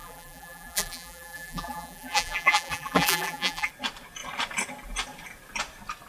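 Crisp fried sara udon noodles crunching as they are bitten and chewed: an irregular run of small crackles, with one sharper, louder crack about three seconds in.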